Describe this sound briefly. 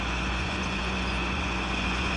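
John Deere 440A log skidder's diesel engine running steadily as the machine drives its front blade up against a pile of logs.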